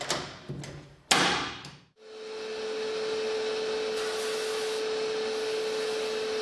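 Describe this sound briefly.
Metal latches clicking and the door of a sandblast cabinet shutting with a knock.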